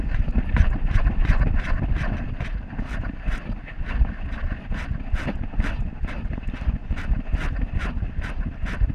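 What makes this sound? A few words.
dog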